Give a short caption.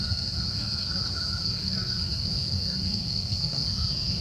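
Insects droning steadily at one unbroken high pitch, with faint short chirps scattered over it and a low steady rumble beneath.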